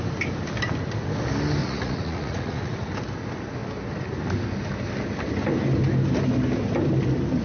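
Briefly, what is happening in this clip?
Cars and pickup trucks driving slowly past at close range one after another, engines running at low revs.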